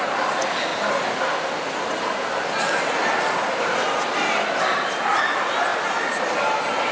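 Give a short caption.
Dogs barking over the steady chatter of a crowd in a large hall.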